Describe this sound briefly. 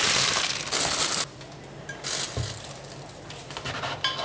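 A kitchen knife chopping carrots and bell peppers on a hard chopping board.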